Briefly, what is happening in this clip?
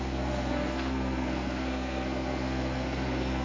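Yanmar compact tractor's diesel engine running at a steady speed, close up from the operator's seat while the front loader handles hay bales.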